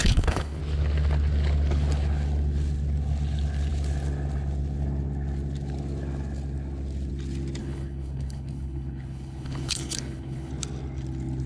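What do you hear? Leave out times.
A steady low mechanical hum throughout.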